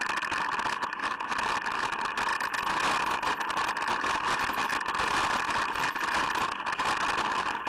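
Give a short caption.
Mountain bike riding fast down a rough dirt trail: a loud, steady rushing noise with constant rattling knocks from the bumps in the ground.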